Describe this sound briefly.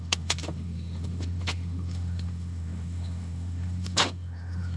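Sharp, irregular knocks of a hatchet striking a bolo-type blade laid on green bamboo poles to split them, sometimes in quick runs of three to five blows. A steady low hum runs underneath.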